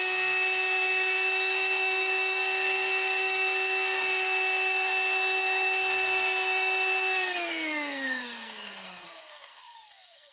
Sound effects > Objects / House appliances
mixer-speed-5
A kitchen mixer running at the speed 5. Recorded with Zoom H6 and SGH-6 Shotgun mic capsule.